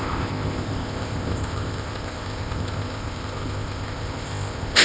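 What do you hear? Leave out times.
Heavy semi-truck diesel engine running at low revs while manoeuvring.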